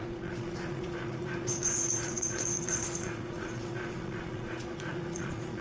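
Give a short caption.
Puppies about four weeks old giving short high-pitched squeaks and whimpers on and off as they play.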